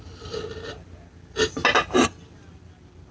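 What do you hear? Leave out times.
Ceramic and glass pieces clinking and knocking as a cake plate is set aside and the next ornament handled: a soft rustle.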